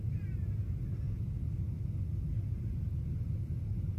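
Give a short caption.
Boeing 777-300ER airliner, a steady low rumble of engines and airframe with no change in pitch or level.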